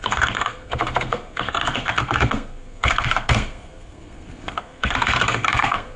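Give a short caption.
Computer keyboard being typed on in quick runs of keystrokes separated by short pauses.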